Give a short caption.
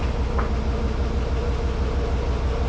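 A wooden river passenger boat's engine running steadily, with a constant low rumble and a steady hum.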